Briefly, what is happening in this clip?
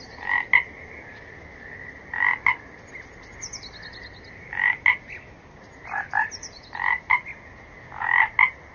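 A frog chorus.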